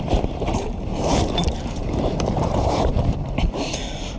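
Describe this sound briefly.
Clothing and body rubbing and scraping against the vinyl of an inflatable kayak as the paddler shifts about in the seat, with scattered light knocks.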